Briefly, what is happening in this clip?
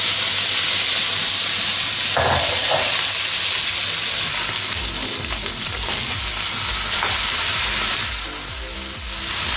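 Turmeric-marinated octopus pieces sizzling in hot olive oil in a frying pan.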